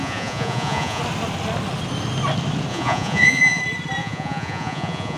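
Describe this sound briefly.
Street traffic: motorcycles and cars running past on a rough road, a steady low rumble.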